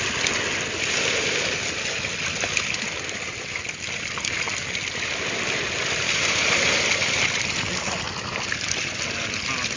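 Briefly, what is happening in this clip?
Water splashing and sloshing as men wade and work fish out of a bamboo fence trap by hand and basket, with voices talking.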